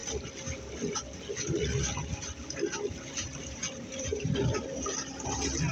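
Water sloshing and gurgling against the hull of a small boat under way, with irregular splashes.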